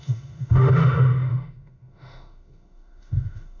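A woman's breathy sigh, about a second long, near the start. A short low thump comes near the end.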